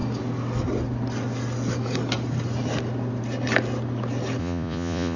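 Stand mixer running with a steady low hum, with light scraping and a few soft clinks against its stainless steel bowl as the cake batter is worked.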